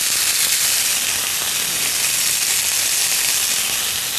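Chicken pieces sizzling steadily on a hot grill pan as papaya glaze is brushed onto them, a continuous high hiss.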